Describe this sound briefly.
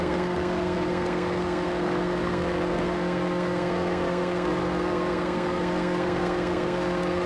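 Motorcycle engine running at a steady cruising speed, its pitch holding nearly constant, under a constant rush of wind and road noise.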